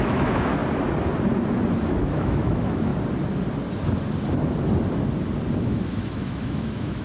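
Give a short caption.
Close thunder.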